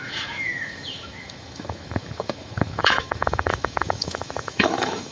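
Metal spoon clinking and scraping against a stone-coated frying pan while spooning sauce and prunes onto a roast duck. A sharp clink about two and a half seconds in is followed by a quick run of light taps, and there is a brief scrape near the end.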